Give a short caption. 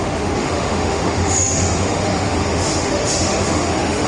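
MTR M-Train electric multiple unit heard from inside the carriage.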